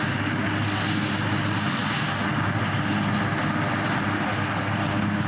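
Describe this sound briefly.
Airbus (Eurocopter) AS-332B Super Puma helicopter's twin turboshaft engines and main rotor running steadily on the ground, a continuous turbine whine mixed with rotor noise.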